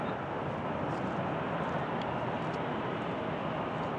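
Boeing 787-9 airliner's GEnx jet engines running with a steady, even noise as it rolls out down the runway after touchdown.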